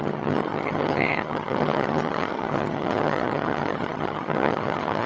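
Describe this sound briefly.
Wind buffeting the microphone in gusts.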